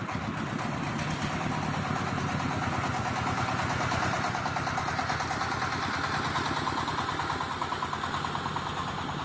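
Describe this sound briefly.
Engine of a mobile rice-mill vehicle running with a fast, steady chugging pulse.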